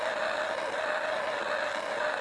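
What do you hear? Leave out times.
Hose-fed propane torch burning with a steady, loud hiss as its flame is run along a bamboo stalk to heat-treat it and melt off the surface wax.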